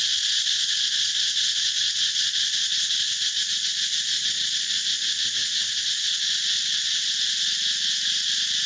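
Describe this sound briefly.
Cicadas singing: a loud, steady, shrill buzzing drone that never breaks.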